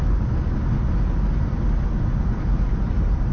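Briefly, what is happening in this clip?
Car driving on city roads: steady low rumble of road and engine noise.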